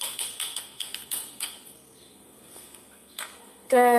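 Small plastic toy figures tapping on a granite countertop: a quick run of about ten sharp clicks in the first second and a half, then one more click near the end.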